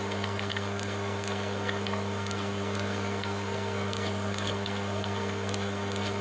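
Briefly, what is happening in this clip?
Computer mouse clicking now and then, in faint irregular clicks over a steady low electrical hum.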